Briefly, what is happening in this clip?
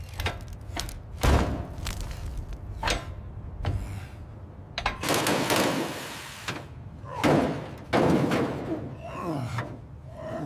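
Heavy metal engine parts clunking and knocking during disassembly: several sudden thuds with rough scraping noise between.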